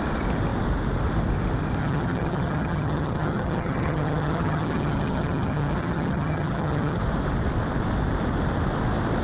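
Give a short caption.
Onboard sound of a Lanyu Raptor electric RC plane in flight: the Turnigy brushless motor and propeller whining steadily over loud wind rush on the camera.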